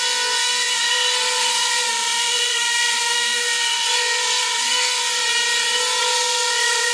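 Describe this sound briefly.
Small coaxial copter's stacked rotors and electric motors whining steadily in hover, the pitch holding nearly constant with only slight wavering.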